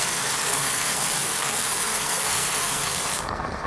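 Steady hiss of flat beans in mustard-poppy paste cooking in a hot pan, with the high part of the hiss falling away near the end.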